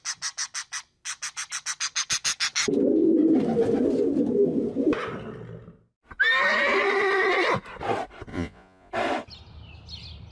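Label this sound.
horse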